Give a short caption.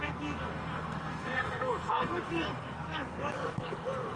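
Footballers' shouted calls across an outdoor pitch during open play, with a few sharp thuds of the ball being kicked.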